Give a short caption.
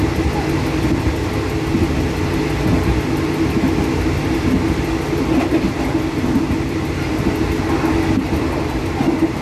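Diesel express train running at close to 100 km/h, heard from inside the driver's cab: a steady engine drone with wheel-on-rail rumble and rushing wind.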